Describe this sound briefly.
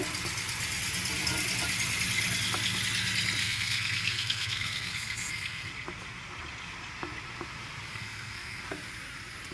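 Cars driving past.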